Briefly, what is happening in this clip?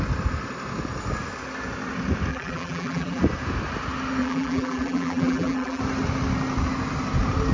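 Volvo A40F articulated dump truck's 16-litre six-cylinder diesel engine running as the truck drives.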